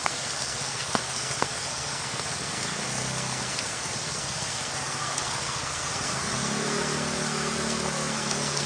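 Heavy rain falling on an umbrella and the ground around it, a steady hiss with a few separate drops. A low steady hum joins about two and a half seconds in and grows louder from about six and a half seconds in.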